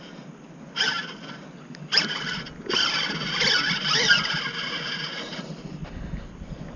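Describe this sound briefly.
Round baitcasting reel being cranked against a heavy fish, its gears and line giving a scratchy, zipper-like noise in uneven bursts.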